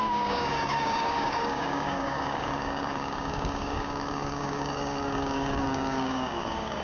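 Radio-controlled model speedboat's motor running at high speed as the boat planes across the water, a steady whine after a rising rev just before, its lower tone dropping away about six and a half seconds in.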